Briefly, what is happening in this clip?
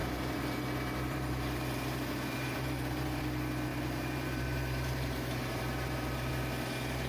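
A boat's engine running steadily underway, a constant deep drone with even tones layered above it, mixed with the rush of water along the hull.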